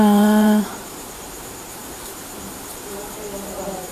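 A woman's voice holding one steady, hummed note for under a second at the start, followed by faint, quiet murmuring near the end.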